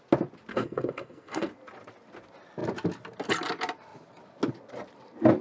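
A series of knocks and clicks from wooden cabin doors and their latches being handled and swung open, with a longer scraping rustle about three seconds in.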